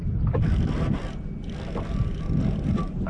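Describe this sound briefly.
Wind buffeting the microphone and waves washing against the hull of a small drifting boat at sea, an uneven low rumble with a few short splashes and knocks.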